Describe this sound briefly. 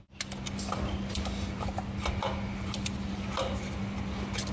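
Scattered metallic clicks and clinks as hands work a throttle body and its bracket free in an engine bay, over a steady low hum.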